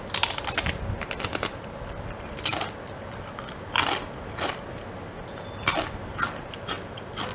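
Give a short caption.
Doritos Nacho Cheese tortilla chips being bitten and chewed close to the microphone.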